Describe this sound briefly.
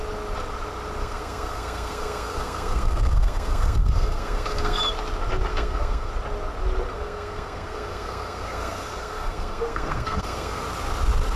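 Hitachi Zaxis 330LC crawler excavator working.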